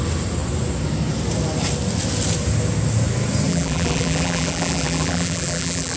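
Clear plastic wrapping on a wire birdcage crinkling and rustling as it is pulled off by hand, louder from about three and a half seconds in as the plastic is pressed close to the microphone. A steady low rumble underlies it.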